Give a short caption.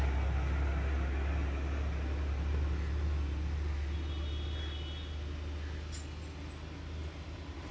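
JCB 3DX backhoe loader's diesel engine idling: a steady low rumble that grows gradually fainter.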